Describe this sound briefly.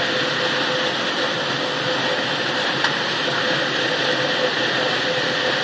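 Conveyor and tray machinery on a cooked-sorghum processing line running.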